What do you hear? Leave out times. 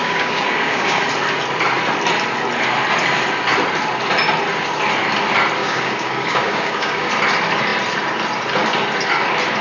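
A 4-bolt mini mustard oil expeller running: a steady mechanical noise from the motor-driven press with a constant whine.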